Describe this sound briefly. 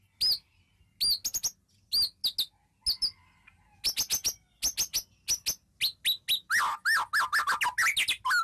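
White-rumped shama (murai batu) singing loudly: phrases of fast repeated whistled notes alternate with dense, twisting warbled runs, with short pauses between them.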